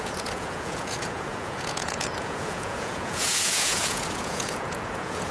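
Knife carving a wooden stick: a few light scrapes, then one longer hissing shaving stroke about three and a half seconds in.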